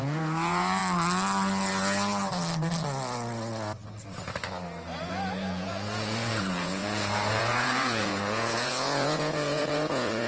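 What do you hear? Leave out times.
Rally car engines at full throttle on a gravel stage, a series of separate passes cut together: each engine revs high and drops again through gear changes, with tyre noise on the loose gravel.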